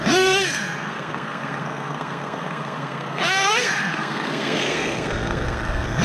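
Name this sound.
RC nitro engine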